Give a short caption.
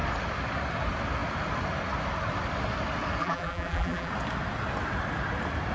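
Steady, distant city traffic hum heard from high above the streets.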